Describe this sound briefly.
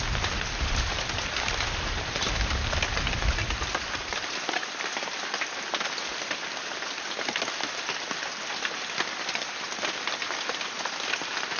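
Steady rain falling on hard wet ground, an even hiss dotted with many separate drop ticks.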